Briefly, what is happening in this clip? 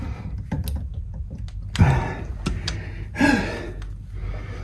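Hand screwdriver driving small tuner screws into a wooden guitar headstock, making a run of light, irregular clicks.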